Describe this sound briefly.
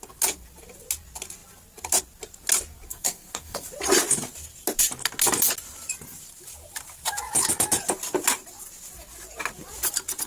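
Repeated sharp clicks and knocks of hand tools and a TV circuit board being handled, with a few short bird calls in the background.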